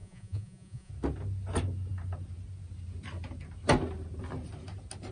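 Plastic front panel of a Panasonic CS-C9PKP split air conditioner's indoor unit being lifted open and handled: a few sharp clicks and knocks, the loudest about four seconds in, over a low hum.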